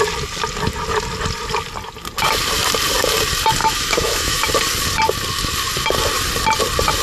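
Onions frying in oil in a pan, a steady sizzle that gets louder about two and a half seconds in, with a spoon repeatedly clicking and scraping against the pan as they are stirred.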